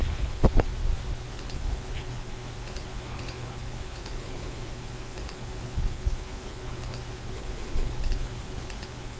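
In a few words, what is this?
computer mouse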